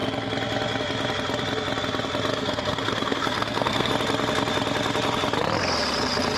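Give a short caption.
Turbocharged Harley-Davidson V-twin idling with the Garrett turbocharger's high whine climbing slowly as it spins up.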